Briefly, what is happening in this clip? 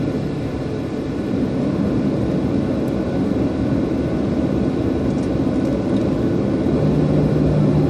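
Boeing 737-800 cabin noise during taxi: the CFM56-7B engines running with a steady low rumble and a low hum that comes and goes.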